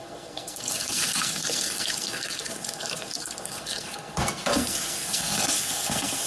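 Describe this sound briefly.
Kitchen tap running into a bowl of rice in a stainless-steel sink while a gloved hand swishes the grains to wash them.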